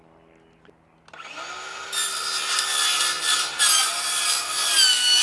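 Circular saw spinning up about a second in and cutting through a foam-core cutoff panel for about three and a half seconds. Its whine sags in pitch under load, and it stops just before the end.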